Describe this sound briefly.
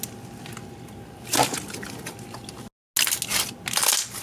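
Slime being squeezed, poked and stretched by hand, giving scattered sharp pops and clicks as trapped air pockets burst.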